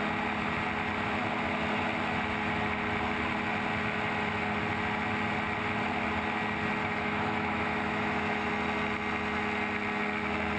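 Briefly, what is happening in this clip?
Gyrocopter engine running steadily in flight, an even drone that stays level throughout.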